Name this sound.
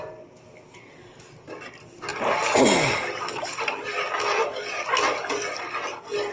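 cooking pot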